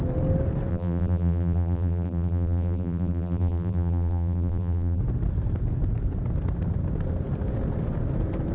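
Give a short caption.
Cabin noise of a 2021 Honda Accord with the 2.0-litre turbo four-cylinder driven hard on a wet track: a steady heavy rumble of engine, tyres and water on the road, with faint engine notes rising and falling.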